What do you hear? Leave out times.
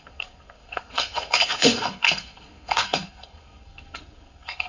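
Hard plastic clicks and knocks from handling a toy RC car's underside as its charging cord is pushed down into the battery compartment.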